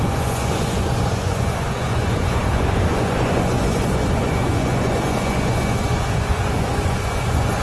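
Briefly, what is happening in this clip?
Jet engines of a Ryanair Boeing 737 MAX 8-200 (CFM LEAP-1B turbofans) running at low power as it taxis: a steady, unbroken rumble with a faint thin whine on top.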